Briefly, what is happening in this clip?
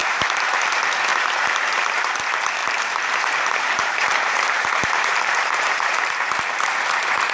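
A large audience applauding, with steady, dense clapping and individual claps standing out.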